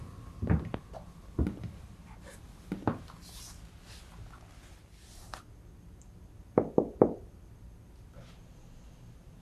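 Scattered soft knocks and thuds, then three quick knocks close together about seven seconds in.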